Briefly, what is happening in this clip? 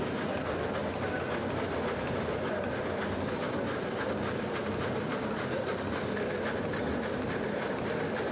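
Steam engine of a scoop-wheel drainage pumping station running: a steady mechanical clatter, with many small knocks from the turning crank and valve gear.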